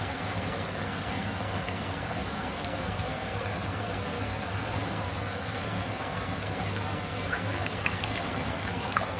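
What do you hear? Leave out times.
Shallow stream water flowing steadily through a concrete culvert.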